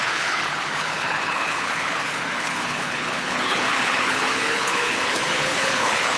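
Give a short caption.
Fish sizzling in a wire grill basket over fanned charcoal.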